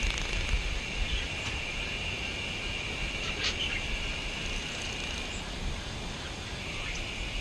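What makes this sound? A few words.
insects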